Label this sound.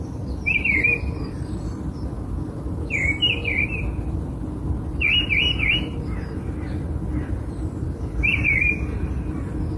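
bird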